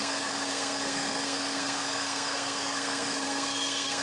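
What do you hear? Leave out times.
Steady electric motor hum holding one pitch.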